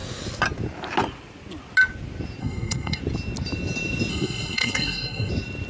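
A metal spoon scraping and clinking against a clear plastic food container, with a few sharp clinks that ring briefly, over a low rumble. The container is being scraped out for the last bits of side dish, which are finished.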